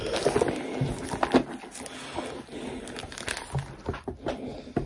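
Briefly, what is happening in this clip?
Close rustling, crinkling and soft knocks of hands handling an old leather-bound book near the microphone.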